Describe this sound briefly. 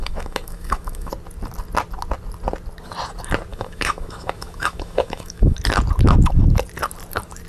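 Close-miked mouth sounds of eating a thick creamy dessert off a spoon.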